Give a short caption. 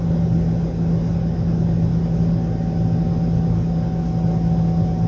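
Steady low hum with a faint higher whine over an even hiss: constant background room noise, such as an appliance or electrical hum.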